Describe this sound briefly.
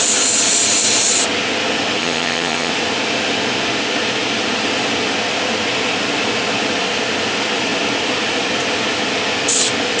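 Spray-booth extractor fan running steadily while an airbrush sprays a heavily thinned clear coat at high air pressure.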